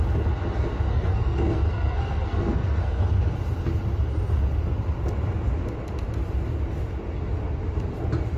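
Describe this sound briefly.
Electric commuter train heard from inside the driver's cab.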